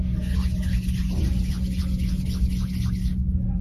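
Soft, brushing rub of hands rolling a small piece of moist clay into a ball between fingers and palm, fading out shortly before the end, over a steady low hum.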